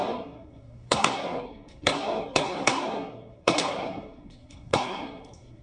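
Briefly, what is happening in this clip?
.22 Walther GSP target pistol shots, about eight in an irregular string, each a sharp crack with an echoing tail from the range walls.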